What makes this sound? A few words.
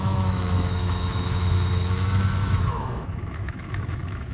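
model aircraft motor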